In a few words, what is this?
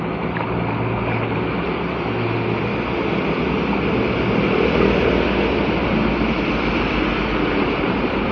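flowing water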